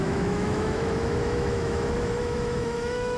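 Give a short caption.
Tarot 250 quadcopter's electric motors and propellers whining in flight, picked up by the camera mounted on the quad over a rushing noise.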